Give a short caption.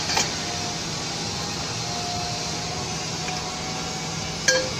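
Scattered sharp metallic clinks as a steel hex key and its pipe extension bar are set into and knock against the socket-head bolts holding a stationary blade, over a steady background hum.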